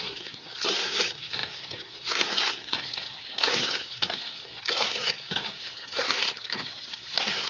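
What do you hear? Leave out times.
A thin stream of water trickling steadily into a stainless steel basin.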